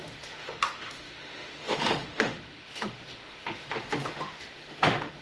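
Clunks and scrapes of sheet metal and copper tubing as an evaporator coil's tube plate and cut line stubs are worked loose from the air handler cabinet: a run of separate knocks and short scrapes, the loudest about four and a half seconds in.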